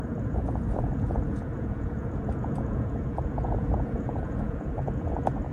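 Steady low road and engine rumble of a car driving, heard inside the cabin, with small intermittent clicks and rattles and one sharper tick near the end.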